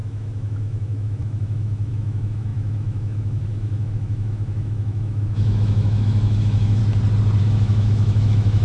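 Diesel locomotives of an approaching freight train heard from afar: a steady low drone that slowly grows louder, stepping up with more hiss about five and a half seconds in.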